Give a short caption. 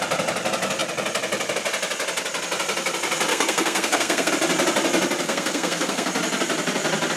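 Steam traction engine working hard up a hill.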